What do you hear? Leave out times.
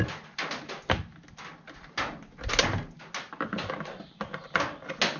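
Hands working on a Husqvarna 55 Rancher chainsaw: a run of clicks, taps and knocks of plastic and metal parts being handled and fitted.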